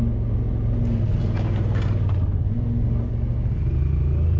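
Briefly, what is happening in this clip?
Off-road vehicle's engine running steadily at low trail speed, heard from on board.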